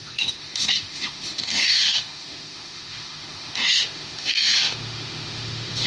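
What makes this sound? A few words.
spoon and wok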